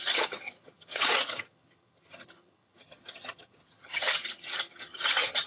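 Foil-wrapped Panini Mosaic basketball card packs being torn open and handled, crinkling in short bursts: two early on, about a second apart, then a quick run of them near the end.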